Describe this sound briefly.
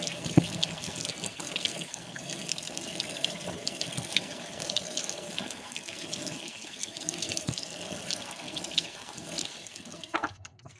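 Water running from a kitchen tap onto eggplants in a sink as they are rinsed and rubbed by hand, a steady splashing hiss.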